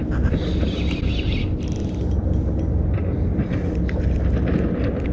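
Spinning reel being cranked to bring in a hooked fish: a hissing whir in stretches with light clicks, over a steady low rumble of handling noise from the chest-mounted camera.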